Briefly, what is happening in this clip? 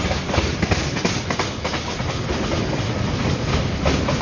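Open freight wagons of a long goods train rolling past close by, wheels clattering steadily over the rail joints in a dense run of clicks over a low rumble.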